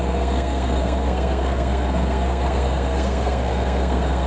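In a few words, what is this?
train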